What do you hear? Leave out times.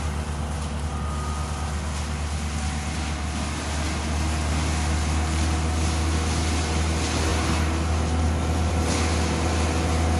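CAT 299D3 compact track loader's diesel engine running steadily under load with its CIMAF forestry mulcher drum spinning: a deep, even drone with a hiss over it, and now and then a short burst of noise as brush goes through the mulcher.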